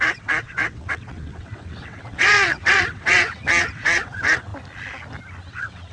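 Goose honking: a rapid series of short nasal honks, about three a second. A louder bout comes about two seconds in, and a few fainter honks follow near the end.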